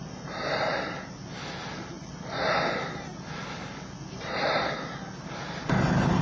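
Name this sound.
bus engine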